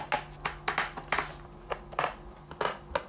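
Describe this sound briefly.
A small screwdriver driving screws into a MacBook Pro's aluminium bottom cover.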